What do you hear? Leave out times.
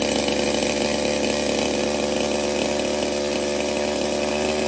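Ported Stihl MS 200 T top-handle chainsaw's two-stroke engine running steadily at high revs for a long, unbroken stretch.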